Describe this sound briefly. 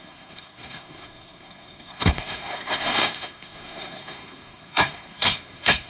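A wooden stake being pounded into the ground during trap setting.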